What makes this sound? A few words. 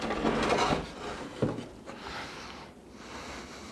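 hammer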